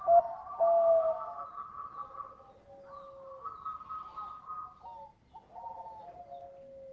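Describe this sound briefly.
Zebra dove (Bangkok-type perkutut) cooing: soft, rolling coo phrases repeating.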